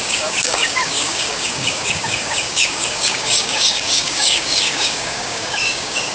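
A bird calling in a rapid, faint series of short high chirps, about three a second, that stops about four and a half seconds in. A single sharp click comes about half a second in.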